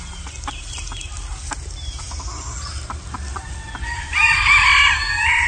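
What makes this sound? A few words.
rooster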